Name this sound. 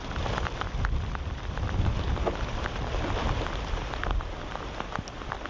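rain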